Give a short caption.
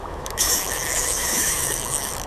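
Steady rush of river water flowing past a rocky bank.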